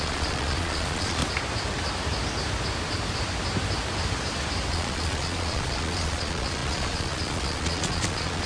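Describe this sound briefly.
An insect trilling in an even, steady pulse, high-pitched, over a low outdoor rumble.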